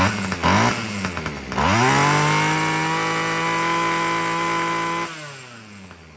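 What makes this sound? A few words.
string trimmer engine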